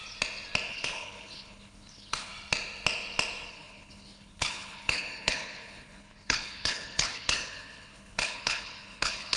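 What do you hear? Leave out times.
Hammer striking a steel chisel into a stone grave slab, stone carving.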